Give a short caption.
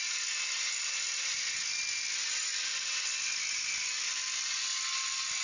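Small electric angle grinder running steadily with a high whine as its grinding disc works on the cutters of a Stihl chainsaw chain, sharpening them.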